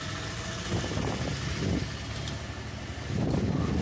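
A motor-vehicle engine idling steadily in the background, with a few short louder sounds about a second in and again near the end.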